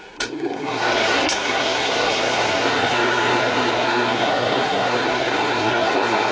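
Slide projector switched on with a click: its cooling fan motor winds up with a rising whine in about half a second, then runs with a steady whir and hum. A second click comes about a second after the first.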